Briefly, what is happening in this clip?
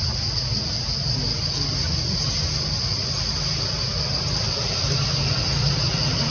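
Steady high-pitched insect drone in the forest canopy.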